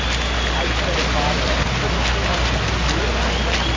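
Steady wash of pool-side ambience: freestyle swimmers splashing through the water, with a murmuring crowd behind.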